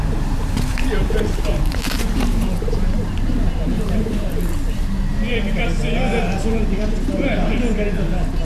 Via Vintler, Bolzano BZ, Italia - 26.10.19 - dopo una rissa al parco Vintola
Parco davanti al Centro Giovani Vintola 18: un uomo interviene a sedare una rissa tra due ragazzi.
registrato Massimo Carozzi